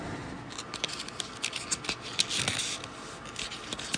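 Cardboard door of an advent calendar being pried open by hand: faint paper crinkling and rubbing, with a string of small sharp clicks and scrapes.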